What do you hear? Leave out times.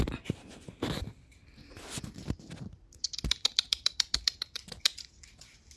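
A puppy eating dry kibble from a food bowl.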